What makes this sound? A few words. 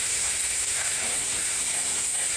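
steam locomotive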